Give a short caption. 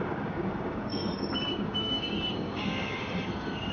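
Street traffic noise: motorbikes and auto-rickshaws running past in a steady rumble.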